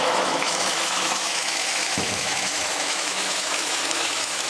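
Tomato and chili paste sizzling steadily in hot oil with chopped garlic in a frying pan.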